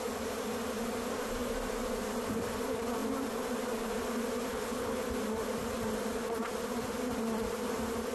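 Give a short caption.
A honey bee swarm leaving its hive: the steady, dense buzz of thousands of bees in flight.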